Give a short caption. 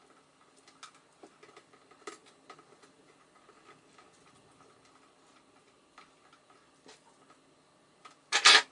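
Small metal hand tools and a cable being handled at a workbench: sparse light clicks and metallic clinks.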